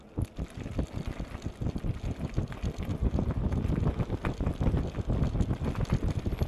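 Wind buffeting the microphone over the rumble and crunch of e-bike tyres rolling on a gravel path, getting louder about a second in as the bike runs onto the gravel.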